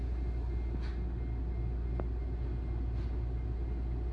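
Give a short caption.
Inside a 2016 Gillig Low Floor hybrid-electric city bus on the move: a steady low rumble of engine, drivetrain and road noise, with a few sharp knocks or rattles.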